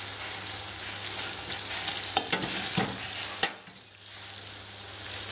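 Green tomato chutney sizzling in oil in a stainless steel pot while a wooden spoon stirs it, with a few knocks of the spoon against the pot. About three and a half seconds in, a sharp knock is followed by a brief drop in the sizzle before it returns.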